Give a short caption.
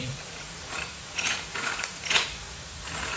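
Pull-cord manual hand chopper being worked.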